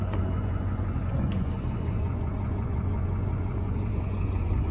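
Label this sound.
diesel engine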